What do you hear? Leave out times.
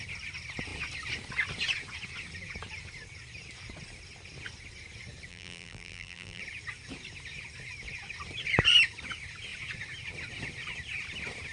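A flock of 16-day-old broiler chickens calling together: a dense, steady chatter of peeps and clucks.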